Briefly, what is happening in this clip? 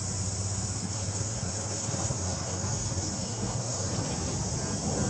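Steady, high-pitched chorus of insects, with a low steady rumble underneath.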